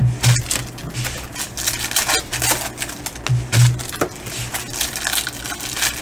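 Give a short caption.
Foil trading-card pack wrappers being torn open and crinkled by hand, in irregular rustling crackles.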